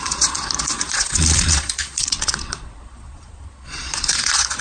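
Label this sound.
foil packet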